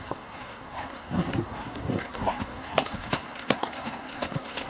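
Hoofbeats of a grey horse trotting on wet sand arena footing, a few soft irregular thuds a second.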